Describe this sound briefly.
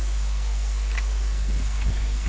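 A steady low hum.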